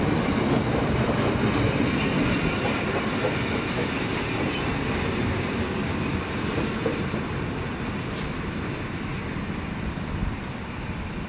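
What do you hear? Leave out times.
Fully loaded timber train's log wagons rolling past, a steady din of steel wheels running on the rails.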